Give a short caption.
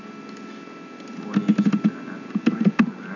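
Typing on a computer keyboard: clusters of quick keystrokes with short pauses between them, over a faint steady hum.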